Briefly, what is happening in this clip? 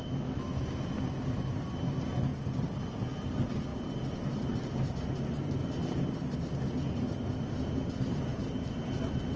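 Embraer ERJ-145's rear-mounted Rolls-Royce AE 3007 turbofans at takeoff thrust, heard inside the cabin.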